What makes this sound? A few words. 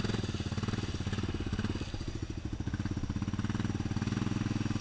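ATV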